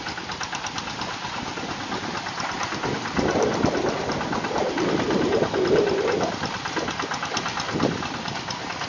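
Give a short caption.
Single-cylinder diesel engine of a two-wheel hand tractor chugging steadily under load as it pulls a harrow through a flooded rice paddy.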